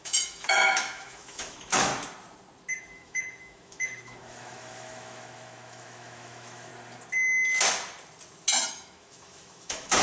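Over-the-range microwave oven heating a glass jar of water: the door shuts with a thud, three keypad beeps, then the oven runs with a low steady hum for about three seconds. It beeps as it finishes, the door clicks open, the jar clinks as it is taken out, and the door is shut again near the end.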